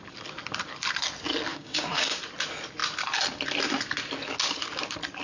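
Crisp fuchka (panipuri) shells being cracked open with fingertips and crunched by two people eating fast: a dense, irregular run of crackles and crunches.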